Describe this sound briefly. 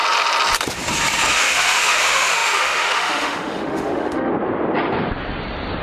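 Side-impact crash test.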